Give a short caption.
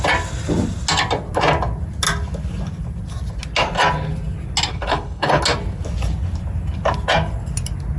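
Scissor jack being lowered slowly by turning its screw with a 3/4-inch combination wrench: a string of short, irregular metal clicks and clinks, with pauses between turns, over a low steady rumble.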